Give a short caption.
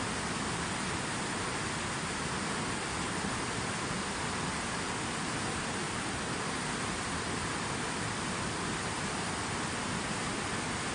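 Fast whitewater mountain river rushing over rocks: a steady, even, full-range noise of churning water.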